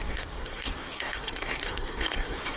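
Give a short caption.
Irregular light clicks and small knocks from a fishing rod and baitcaster reel being handled, over a faint low rumble of handling noise.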